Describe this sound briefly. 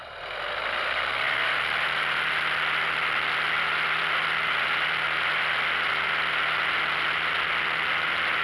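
Citabria 7GCBC's engine and propeller running steadily at low taxi power, with a steady low hum under a rushing wash of air.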